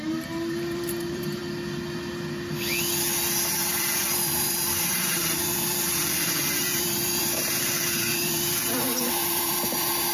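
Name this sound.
rotary tool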